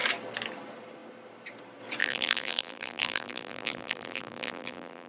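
Plastic film and packaging crinkling and rustling in short, irregular bursts while an empanada is filled with shredded cheddar, over a steady low hum.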